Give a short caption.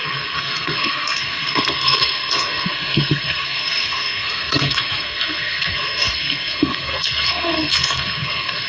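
Instant noodles being slurped and eaten, with a metal spoon and fork clinking against a ceramic bowl many times.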